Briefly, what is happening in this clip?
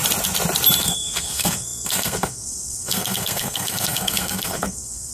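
Typing on a 1960 Olympia SM-4 manual typewriter: fast runs of typebar and key clacks broken by short pauses.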